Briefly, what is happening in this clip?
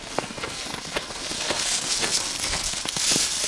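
Footsteps crunching through snow on lake ice, with a plastic bag rustling and a steady run of small crackles and knocks.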